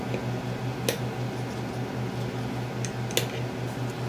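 A few light clicks of engine parts being handled over a steady low hum.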